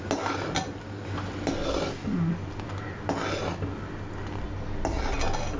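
A metal spoon stirring reducing milk in a stainless steel pan and scraping the cream layers to the sides, a soft swishing scrape with about five sharp clinks of spoon against pan.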